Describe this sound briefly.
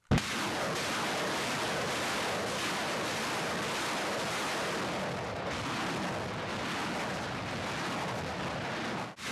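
Salvo fire from truck-mounted multiple rocket launchers.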